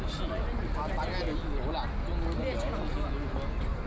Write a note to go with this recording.
In the park plaza, Tourists from all over, Office workers lunch break, Binaural recording, Zoom H6+ Soundman OKM II